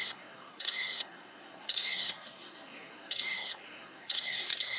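Camera shutter clicking again and again, one short shutter sound roughly every second.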